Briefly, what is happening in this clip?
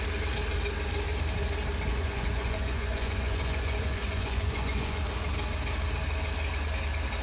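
A 350 cu in Chevrolet small-block V8 with a 282 cam idling steadily, heard with the hood open.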